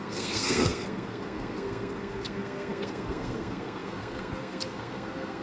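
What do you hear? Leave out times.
A steady mechanical hum runs throughout.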